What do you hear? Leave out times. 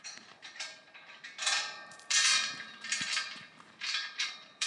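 Chain rattling and clanking against steel-tube farm gates as it is unwrapped, the hollow gate tubes ringing after the sharper knocks.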